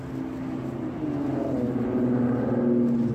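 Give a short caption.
Steady traffic noise.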